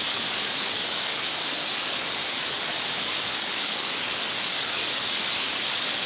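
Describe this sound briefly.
Waterfall pouring over basalt rock ledges: a loud, steady rush of falling water.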